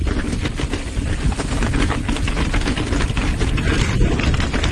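Mountain bike riding fast down a rough dirt trail: wind rumbling on the microphone, with the bike rattling and knocking over bumps throughout.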